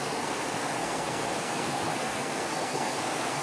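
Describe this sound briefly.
Water rushing steadily over the stones of a small rocky stream.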